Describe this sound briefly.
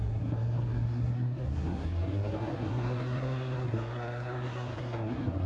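Dirt late-model race cars with GM 602 crate small-block V8 engines running at speed around the oval in hot laps.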